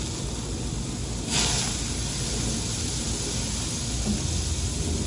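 Pork belly sizzling on a barbecue grill, with a sudden burst of hissing about one and a half seconds in that fades within half a second, as basting sauce poured over the meat drips onto the hot fire.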